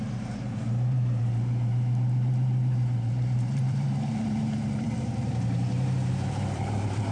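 Lifted Chevrolet Silverado Z71 pickup's engine running hard under load as the truck pushes through deep pond water and clay mud. The note steps up about half a second in, holds with small rises and dips in pitch, and drops away near the end.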